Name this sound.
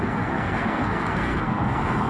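road traffic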